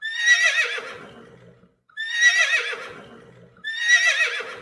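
Horse neighing: three whinnies about two seconds apart, each starting high and trembling, then fading away.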